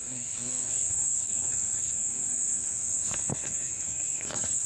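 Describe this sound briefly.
Steady high-pitched drone of insects.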